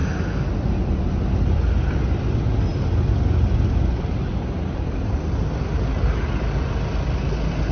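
Steady city street traffic noise: a low, even rumble of cars on the road.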